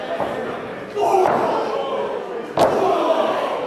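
One sharp, loud slam of an impact in a pro wrestling ring, about three-quarters of the way through, amid a live crowd shouting and cheering that swells after the hit.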